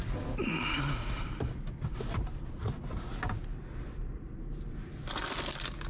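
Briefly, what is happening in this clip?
Rummaging through a small plastic cooler: food packaging crinkling, items knocking and scraping against each other and the cooler, in irregular handling noises. A steady low hum runs underneath.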